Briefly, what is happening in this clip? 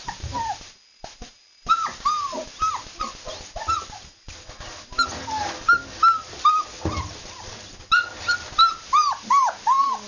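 Several four-week-old German Shepherd puppies whining and yipping.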